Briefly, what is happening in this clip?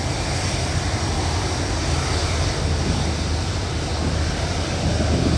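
Boeing 757 jet engines running as the airliner taxis past close by.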